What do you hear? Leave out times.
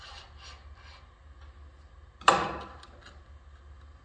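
Parts being handled inside a combination machine's shaper during a spindle swap: soft rubbing and scraping.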